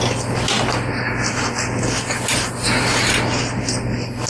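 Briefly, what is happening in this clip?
Scattered light clicks and scrapes of a metal fork against a paper plate and a small sardine tin during eating, over a faint steady hum.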